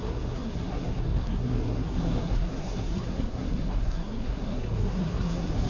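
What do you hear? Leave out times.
Car driving on a snow-swept road in a strong wind: steady low rumble of engine and tyres mixed with wind noise.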